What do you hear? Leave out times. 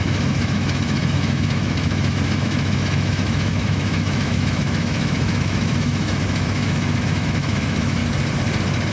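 Fortschritt E512 combine harvester's diesel engine running steadily while the machine cuts grain.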